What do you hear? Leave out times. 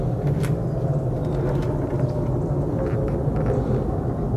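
Steady low rumble with a constant deep hum and a few faint clicks.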